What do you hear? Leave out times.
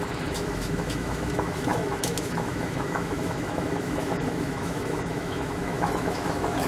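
Steady hum and rushing noise.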